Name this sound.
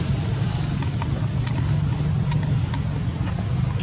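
outdoor ambience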